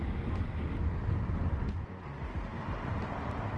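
Road noise inside a moving car's cabin: a steady low rumble with tyre hiss.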